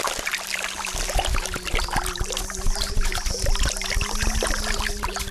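Water splashing and trickling in many small irregular plops, with a steady low hum underneath from about half a second in.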